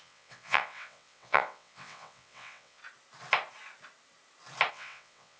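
Kitchen knife cutting a small cabbage head on a wooden cutting board: irregular chops, four of them sharp, with lighter cuts between.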